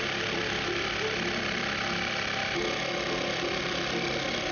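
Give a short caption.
DeWalt cordless jigsaw running steadily as its blade cuts through a thick teak board.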